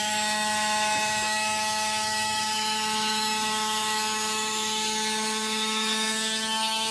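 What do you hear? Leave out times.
Front-loading washing machine tearing itself apart in an out-of-balance spin: its drum bangs and rattles violently against the burst-open casing.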